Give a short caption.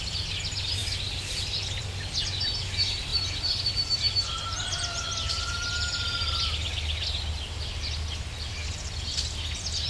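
Birds calling.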